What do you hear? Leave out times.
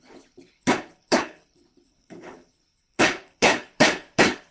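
Hand tool striking or cutting at a gutter during installation.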